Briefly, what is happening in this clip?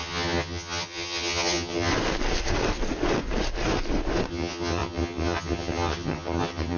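Biting and chewing of frozen shaved ice, a dense, rapid crunching crackle.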